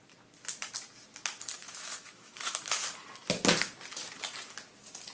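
Clear plastic sticker packaging crinkling and rustling as it is handled, in irregular bursts of crackles. One fuller rustle comes about three seconds in.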